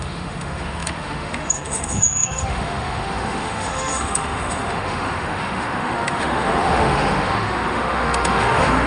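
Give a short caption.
Road traffic: a car engine running at low speed close by.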